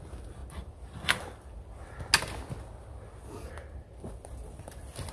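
Large knife striking a thin wooden pole as branches are trimmed off: two sharp knocks about a second apart, the second the louder, then a few faint taps.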